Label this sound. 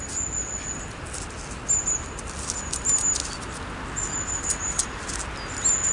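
stream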